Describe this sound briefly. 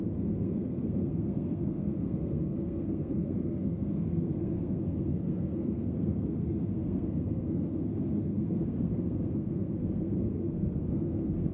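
Steady engine and airflow noise of a passenger airplane heard from inside the cabin as it climbs after takeoff, a deep unchanging drone.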